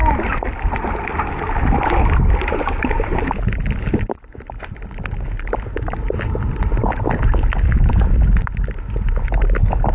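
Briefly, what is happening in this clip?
Muffled underwater sound from an action camera in its housing while snorkelling: sloshing water, bubbles and small clicks.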